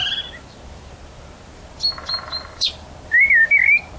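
Songbirds singing in short, separate phrases of chirps and warbled whistles, with pauses between them.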